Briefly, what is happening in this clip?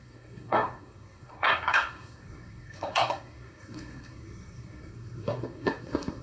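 Sharp knocks and clicks of a metal fork tapping against a plastic blender jar as pieces of sweet potato are pushed off into it, with the blender switched off.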